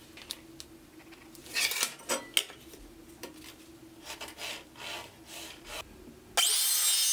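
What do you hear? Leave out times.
Light scratching and taps of marking out on a plastic sheet with a marker and metal square.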